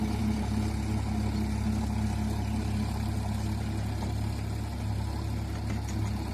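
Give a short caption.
Sonalika tractor's diesel engine running steadily under load while driving a Shaktiman rotavator through flooded paddy mud.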